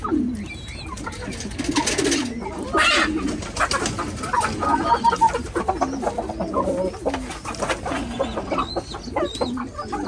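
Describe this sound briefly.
Penned chickens clucking and calling, many short low calls overlapping throughout.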